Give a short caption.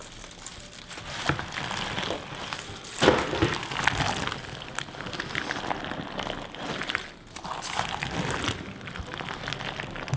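Hands kneading and squishing a large batch of clear slime packed with cut plastic drinking-straw pieces: a dense, irregular crackling and crunching of the straw bits, coming in louder spells as the hands press in.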